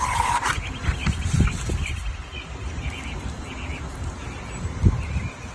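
A plastic measuring cup scooping thick cornstarch-and-baking-soda chalk paint from a plastic bowl and pouring it into a plastic squeeze bottle. There are a few dull knocks over a steady low rumble.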